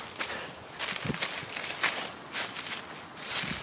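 Footsteps through dry fallen leaves and dead grass, with the rustle of stems brushed aside, in an uneven run of steps.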